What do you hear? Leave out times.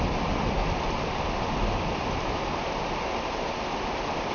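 Heavy downpour of a summer rain shower: a steady, dense hiss of rain falling.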